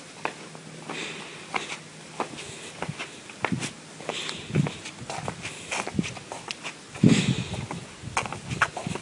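Footsteps of sneakers on concrete and asphalt: irregular taps and scuffs, with a louder bump about seven seconds in.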